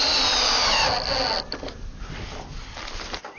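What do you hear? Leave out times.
Cordless drill driver, not an impact, driving rubber-washered roofing screws through steel roof panels.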